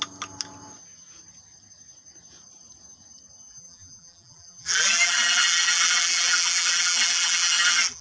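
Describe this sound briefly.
Cordless drill boring holes into a freshly peeled green-wood branch.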